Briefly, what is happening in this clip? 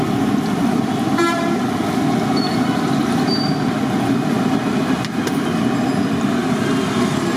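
Steady sizzle of batter fritters deep-frying in a large kadai of hot oil, under a bed of street traffic noise.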